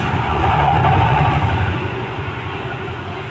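A low rumbling background noise with no speech. It swells about half a second in and then slowly fades.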